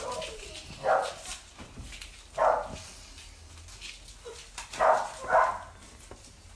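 A dog barking: four short barks spread over several seconds, the last two close together.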